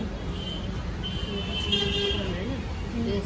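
Busy market street ambience: a steady low rumble of traffic with background voices, and a brief high-pitched tone about half a second in and again around one and a half seconds in, like a vehicle horn.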